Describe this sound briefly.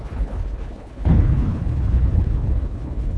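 Steady rain hiss with two rolls of thunder.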